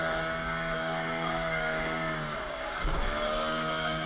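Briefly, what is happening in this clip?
Small boat's outboard motor running steadily at speed.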